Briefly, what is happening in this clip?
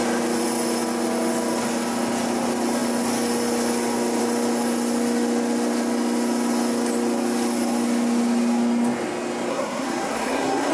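Hydraulic injection molding machinery running, a steady hum with several pitched tones.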